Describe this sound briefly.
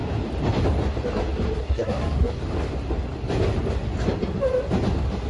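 Train running on the rails.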